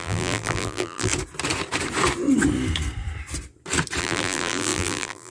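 A cardboard shipping box being opened by hand: irregular scrapes, rustles and knocks from the cardboard flaps and the crumpled paper packing inside.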